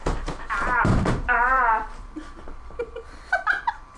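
A sharp knock about a second in, followed by a drawn-out, wavering high vocal sound lasting about half a second, and a few short voiced squeaks near the end.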